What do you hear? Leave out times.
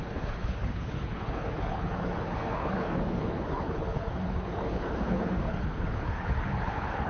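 Road traffic heard from a moving bicycle, with wind buffeting the camera microphone throughout and car engines running close by.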